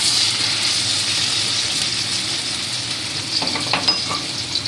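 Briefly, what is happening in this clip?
Food sizzling steadily in hot oil in a pan, with a few light ticks, likely a utensil touching the pan.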